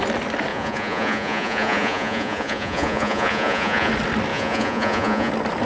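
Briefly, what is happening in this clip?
Mountain bike rolling over a dirt trail, heard from a helmet or bike camera: a steady noise of tyres on dirt, with scattered clicks and knocks from the bike over bumps.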